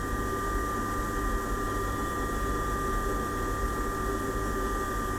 Jacksons of Reading basement, Jacksons Corner, Reading, UK - The engine of the Lamson pneumatic change chute system in the basement of Jackson's department store
Jacksons of Reading was a family-owned department store in Reading opened in 1875 by Edward Jackson. The store was kept in the family, and traded goods to the public until December 2013. After its closure, in January 2014, all of the old shop fittings and fixtures - including the last fully operational pneumatic change chute system in the UK - were offered up for sale by public auction. Folk were invited to enter the store to view all the lots in advance of the "everything must go" sale auction on Saturday 4th January, 2014. The viewing and the auction provided opportunities to explore all the hidden corners and floors of the shop which were closed off while Jacksons was still trading. This is the drone of the engine in the basement which powered the Lamson Engineering pneumatic change chute system (installed in the 1940s); the Lamson change chute system was bought for £900 by the man who has maintained it for the last 20 years.
West Berkshire, UK, 3 January